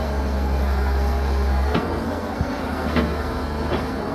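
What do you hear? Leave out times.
Diesel engines of an excavator and dump truck running.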